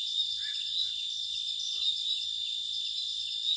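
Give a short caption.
A chorus of crickets trilling steadily in a high, finely pulsing drone that fills the whole stretch, with a few faint scuffs and knocks underneath.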